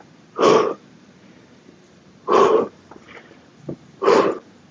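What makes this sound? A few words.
breathing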